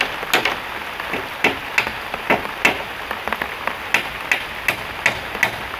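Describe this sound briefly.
Hammer striking wood.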